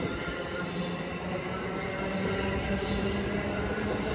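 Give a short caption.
First-generation Amtrak Acela Express trainset pulling out of a station.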